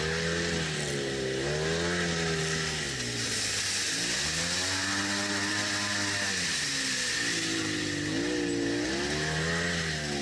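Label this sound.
ATV engine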